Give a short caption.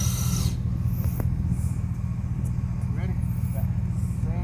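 Radio-controlled drag cars making passes over a steady low rumble.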